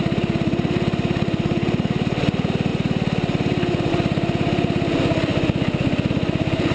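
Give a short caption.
Small engine of a children's snowmobile running steadily at low speed, heard close up from the hood.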